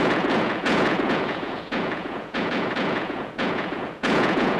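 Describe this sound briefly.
Gunfight.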